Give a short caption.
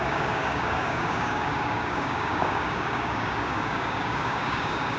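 A siren's falling tone fades out in the first moment. What is left is steady outdoor background noise with the rumble and hiss of distant traffic.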